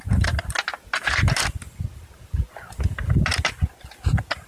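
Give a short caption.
A large dog chewing a red plastic Solo cup: the plastic crackles and crunches in irregular bursts, with dull thumps underneath.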